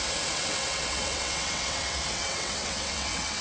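Hop Sport HS1402 treadmill running steadily, its drive motor and belt giving a constant whirring noise with a low hum. It is working normally with its repaired control board.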